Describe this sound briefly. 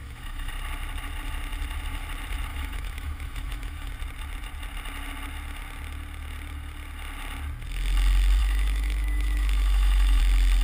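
Honda Civic Si (EM1) driving, heard from low beside the front wheel: the engine runs under a deep rumble of road and wind noise.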